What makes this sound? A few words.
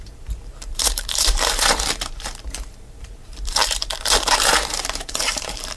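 trading cards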